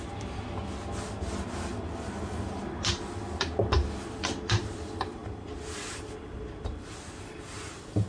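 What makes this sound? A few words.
rolling pin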